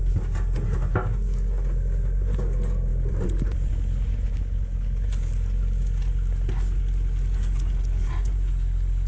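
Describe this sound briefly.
Excavator's diesel engine running steadily, with scattered knocks and cracks over it as it works at an uprooted tree stump.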